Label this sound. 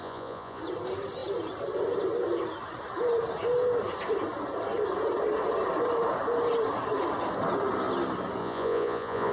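dove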